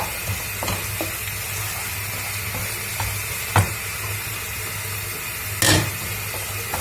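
Salça paste sizzling as it fries in a pan, with a few light utensil clicks. A single loud knock comes about five and a half seconds in.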